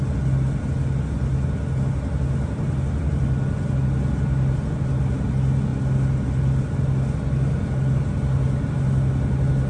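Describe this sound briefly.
A ferry's engine running steadily, with a deep, loud hum.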